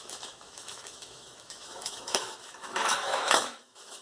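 Clear plastic bag around a rolled canvas crinkling and crackling as hands tug and tear at it, in irregular bursts, louder about three seconds in.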